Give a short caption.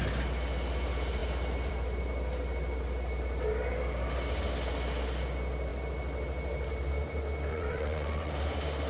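Concrete sheet pile being driven: the piling rig's diesel engine and hammer run steadily under load.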